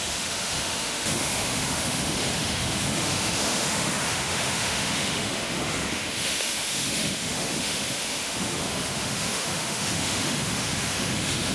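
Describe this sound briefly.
Ocean surf.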